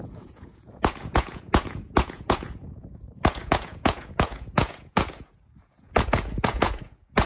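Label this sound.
pistol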